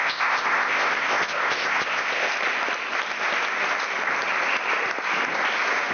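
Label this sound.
applause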